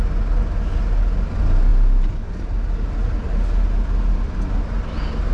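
Mitsubishi Fuso Canter's diesel engine running at low speed, heard from inside the cab as the truck creeps forward, with a brief swell in level about one and a half seconds in.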